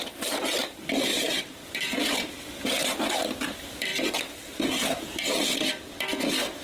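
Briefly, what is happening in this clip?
Tomato, green chilli and coriander masala sizzling in a large metal pot.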